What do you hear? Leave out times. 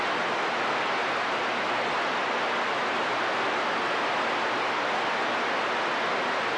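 CB radio static: a steady, even hiss from the receiver between transmissions on a skip channel.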